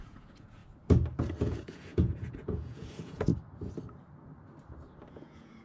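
Handling noise: a cluster of knocks and rustles starting about half a second in and lasting about two and a half seconds, then quieter.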